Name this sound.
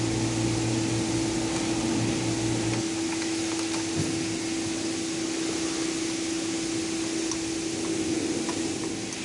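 mechanical hum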